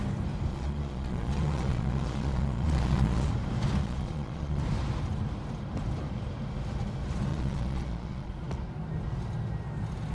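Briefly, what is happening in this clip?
Cummins ISL diesel driving a 2009 Nova Bus LFS through its ZF six-speed automatic, heard from inside the moving bus. A low drone swells and eases.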